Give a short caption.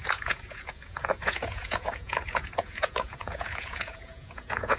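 Wet, squishy lather crackling and squelching as a bar of Pears soap is rubbed and squeezed between foamy hands, full of small sharp pops and clicks.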